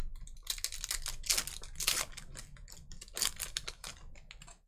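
Foil wrapper of a Panini Contenders football card pack crinkling and tearing as it is ripped open by hand: a dense run of crackles that cuts off abruptly near the end.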